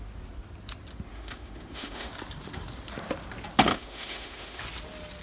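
Footsteps on dry leaf litter and soil, irregular light steps and rustling with a louder sharp snap about four seconds in.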